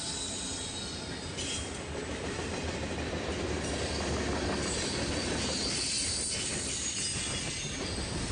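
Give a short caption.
Kansas City Southern freight train's locomotive air horn blowing a long chord with two brief breaks.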